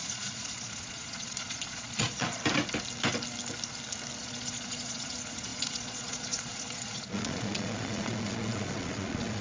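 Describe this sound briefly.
Chopped red onions sizzling and crackling as they fry in hot oil in a pot, being stirred with a silicone spatula.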